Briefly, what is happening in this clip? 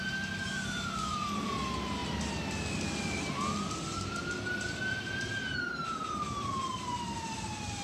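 Emergency vehicle siren in wail mode.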